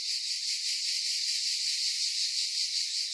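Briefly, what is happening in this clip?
Insects trilling.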